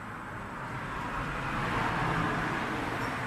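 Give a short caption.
A vehicle driving past.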